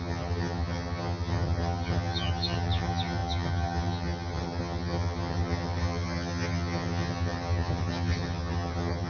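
Steady low rumble of an ALCO WDG3A diesel locomotive's engine running out of sight. A bird chirps a quick run of short, high notes about two seconds in.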